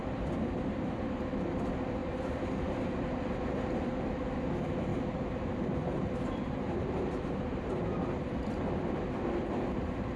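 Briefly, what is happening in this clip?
Running noise inside a JR East E231-series commuter train car while under way: a steady rumble of wheels on rail with a steady hum running through it.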